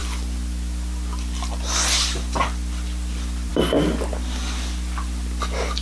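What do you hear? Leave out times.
A steady low electrical hum.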